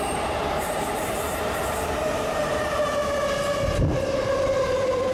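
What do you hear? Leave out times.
Electric commuter train pulling into the platform, its motor whine falling slowly in pitch as it brakes, over a steady rumble.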